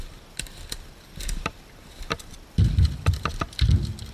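Dry twigs and brush snapping underfoot, then two heavy wooden thuds about a second apart near the end as a firewood round carried in log tongs is dropped into the ATV trailer.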